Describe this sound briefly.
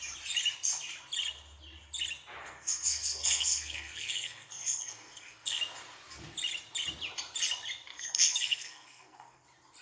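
Budgerigars chattering continuously: rapid high chirps, warbles and squawks.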